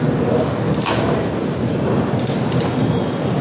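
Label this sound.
computer mouse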